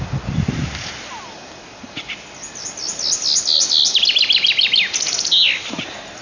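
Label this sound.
bird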